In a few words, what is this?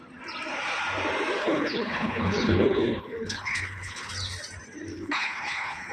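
pigeon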